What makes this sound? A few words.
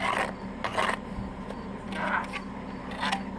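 trowel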